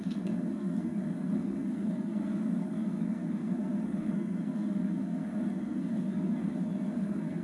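Steady low rumble played through a television's speaker from a Falcon 9 launch webcast during first-stage ascent, with no distinct events.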